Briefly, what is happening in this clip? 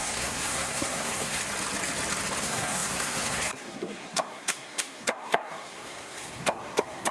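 Water splashing and trickling.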